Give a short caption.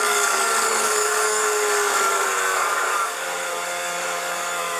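Small angle grinder with an abrasive cutting disc cutting through rusty steel rebar: a steady motor whine with the grinding hiss of the disc in the steel, the pitch sagging a little under load.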